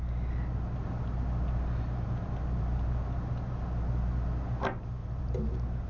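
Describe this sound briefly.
A few small clicks and taps from handling nail-stamping gear: a metal image plate turned in its plastic holder, and a nail polish bottle and brush worked over the plate.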